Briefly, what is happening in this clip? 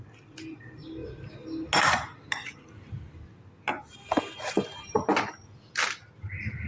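A metal spoon stirring diced fruit in a glass bowl, clinking against the glass in irregular strikes, a few of which ring briefly.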